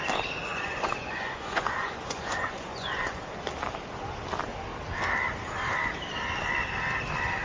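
Several birds calling in woodland: runs of short repeated notes and a few descending whistled calls, with scattered sharp clicks throughout.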